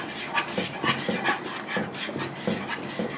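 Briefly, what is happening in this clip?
Wire whisk scraping and clinking rapidly against the bottom and sides of a steel saucepan, stirring mango custard into hot milk as it thickens.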